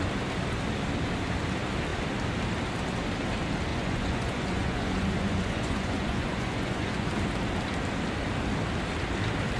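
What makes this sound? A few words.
rain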